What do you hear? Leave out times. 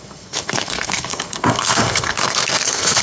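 Clear plastic bag crinkling as it is handled, in dense, irregular crackles.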